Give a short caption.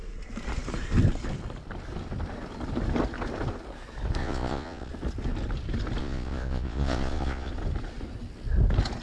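Downhill mountain bike ridden fast over a dirt trail: a continuous rolling rush of tyres on dirt and rocks, with the bike rattling and many sharp knocks from bumps and landings.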